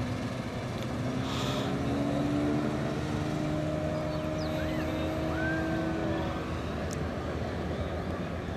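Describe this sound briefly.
A line of older BMW cars (E30 3 Series and others) driving past one after another, their engines running in a steady low rumble. A few short high chirps come and go over it.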